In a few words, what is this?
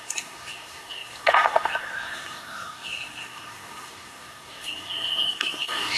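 knife, water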